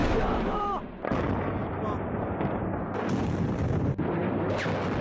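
Barrel bomb explosion: a loud blast right at the start, then a continuous rumble broken by several sharp cracks. Shouting voices can be heard in the first second.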